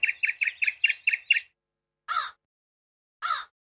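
Birdsong: a quick run of about nine high chirps, then two single calls that fall in pitch, just over a second apart.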